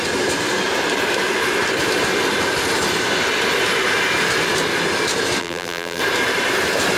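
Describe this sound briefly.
Passenger coaches of an express train rolling past close by: a steady loud rumble and rattle of wheels running on the rails, unbroken throughout.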